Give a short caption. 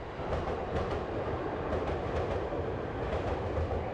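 Electric commuter train running through a railway level crossing: a loud, steady rumble with wheels clacking over the rail joints.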